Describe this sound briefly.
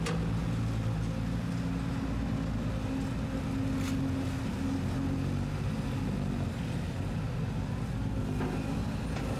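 Kobelco hydraulic excavator's diesel engine running under digging load, its note shifting up and down as the boom, bucket and swing work. A few sharp knocks come through over the engine.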